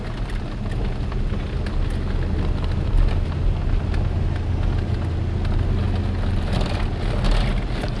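Vehicle engine running steadily, heard from inside the cab, with the tyres grinding over a loose slate dirt road and scattered small clicks and rattles.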